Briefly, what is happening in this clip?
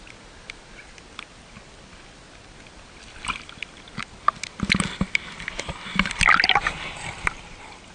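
Water splashing and gurgling in irregular bursts as a snorkeler swims at the surface and dips under, with a few sharp clicks between the bursts.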